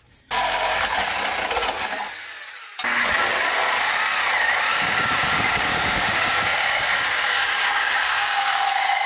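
Handheld power saw with a long thin blade cutting through the sheet metal of a Mustang's lower torque box. It runs briefly, stops, then cuts steadily for several seconds until near the end.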